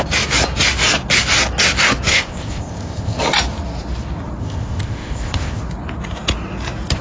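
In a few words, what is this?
hoof scraping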